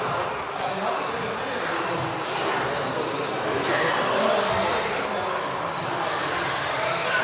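Several electric off-road RC cars racing, their motors giving a high whine that rises and falls over and over as they accelerate and brake, echoing in a large hall.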